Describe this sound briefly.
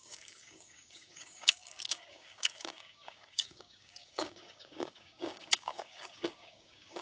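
Close-miked chewing of grilled frog.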